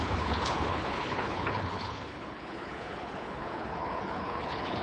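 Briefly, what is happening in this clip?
Electric trams running on street track: steady wheel-on-rail rolling noise with a few sharp clicks.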